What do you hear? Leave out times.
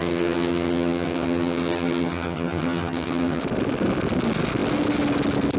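Onboard sound of a 2015 Yamaha R3's 321 cc parallel-twin engine running hard, its pitch rising and falling with the throttle through corners, under a loud rush of wind on the microphone.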